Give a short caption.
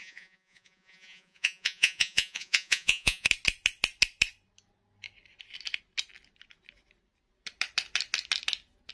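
Small plastic doll figures handled and set down in a bowl and on a table.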